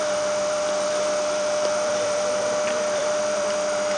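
Steady background hiss with a constant mid-pitched electrical whine: the recording's own hum and noise floor, with no other sound standing out.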